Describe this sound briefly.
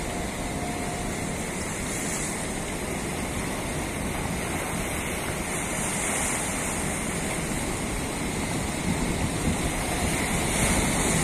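Sea noise heard from aboard a moving boat: water rushing and waves splashing past the hull, with wind on the microphone.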